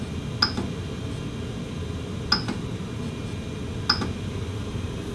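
Three short, sharp clicks from the Creality Ender 3's rotary control knob being pressed to work its menu, each followed by a softer click about a fifth of a second later. A faint steady hum of the printer's fans runs underneath.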